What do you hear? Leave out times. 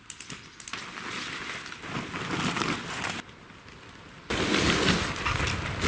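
Outdoor ambient noise in several abruptly cut segments.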